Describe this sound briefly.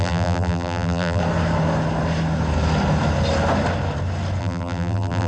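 Engines of a convoy of army trucks and a jeep running steadily as they drive along a gravel track.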